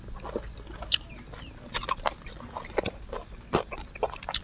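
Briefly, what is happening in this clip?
Close-miked chewing and mouth smacking of people eating spicy instant noodles with chopsticks, heard as many short, irregular clicks and smacks.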